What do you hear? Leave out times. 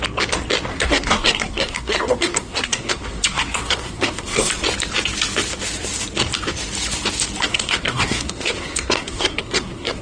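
Close-miked chewing of a person eating: a dense, irregular run of quick mouth clicks and crunches.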